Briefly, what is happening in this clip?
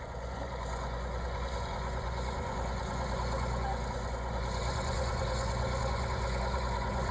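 Crawler bulldozer's diesel engine running steadily as it pushes a load of soil with its blade.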